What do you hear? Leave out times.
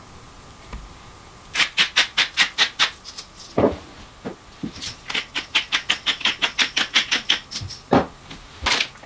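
Kitchen preparation sounds: nuts tipped into a frying pan and stirred with a wooden spatula.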